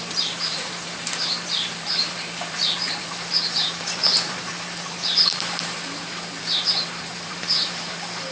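House sparrows chirping: short, repeated chirp notes, about two a second. A few sharp clicks a little after five seconds in stand out as the loudest sounds, over a steady low hum.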